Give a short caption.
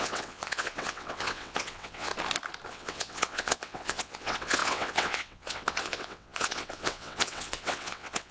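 Plastic snack packaging crinkling as it is handled and crumpled: dense crackling.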